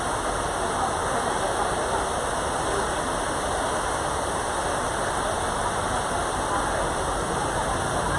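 Steady noise of a large, busy hall, with a faint murmur of distant voices.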